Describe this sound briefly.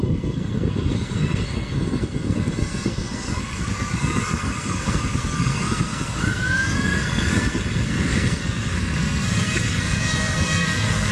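Boeing 737's CFM56 turbofan engines spooling up for the takeoff roll.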